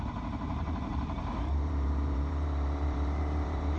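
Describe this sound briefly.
Motorcycle riding in slow city traffic: engine running under a steady low wind rumble on the microphone.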